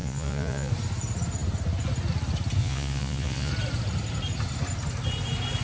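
Motorcycle engines of a tricycle parade running at low speed close by: a steady low rumble, with people's voices in the background.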